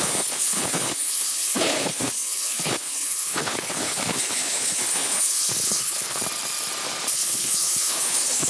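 Handheld angle grinder running against the rusty steel of an old truck body, grinding it clean. Its motor whine sags and climbs as the wheel is pressed on and eased off, over a harsh scraping hiss.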